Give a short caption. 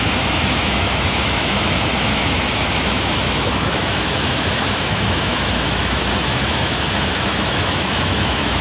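Steady rush of flowing river water over rocks. The hiss shifts abruptly in tone and brightness a few times.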